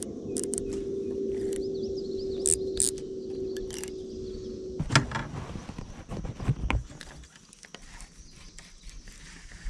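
A baitcasting reel's star drag clicking in a few short, sharp clicks as it is backed off, because it was set too high. Under it a steady hum cuts off a little over halfway through, followed by a knock.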